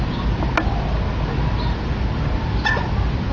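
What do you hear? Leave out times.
A dog chewing on a raw turkey carcass, with three sharp cracks of bone crunching.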